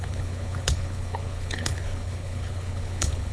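A handful of sharp, separate computer mouse clicks, irregularly spaced, over a faint steady low hum.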